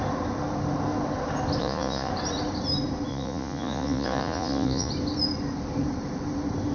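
A songbird singing short high trilled phrases, twice, over a steady low mechanical hum with no clatter or knocks.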